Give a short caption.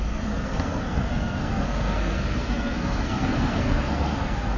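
A car driving past over steady street traffic.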